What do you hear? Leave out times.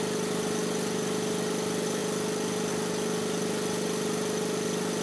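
Stationary electric air compressor running steadily, its pump giving a continuous mechanical hum.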